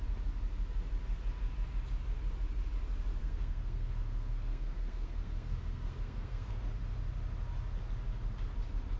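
Steady low rumble and hum of a container ship's machinery on its bridge, with no distinct events.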